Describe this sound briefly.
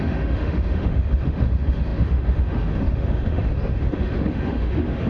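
Freight train's tank cars rolling steadily past at speed, a continuous rumble of steel wheels on rail with irregular clicks and clatter as the wheels cross rail joints.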